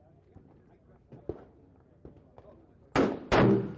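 One shot from a Winchester XPR Sporter bolt-action rifle in 6.5 Creedmoor about three seconds in: a sudden loud crack that dies away within about half a second.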